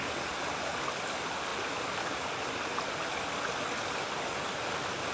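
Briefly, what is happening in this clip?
Shallow woodland creek running steadily over a small riffle: continuous rushing water.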